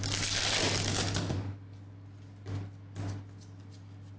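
Foil wrapper of an NBA Hoops trading-card pack being torn open and crinkled for about a second and a half, followed by two faint short rustles as the cards are handled.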